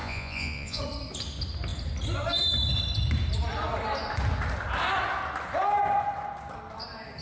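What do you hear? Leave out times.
Basketball bouncing on a wooden gym floor, echoing in a large hall.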